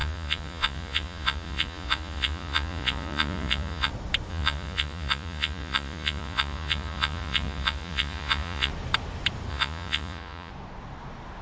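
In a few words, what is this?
turn signal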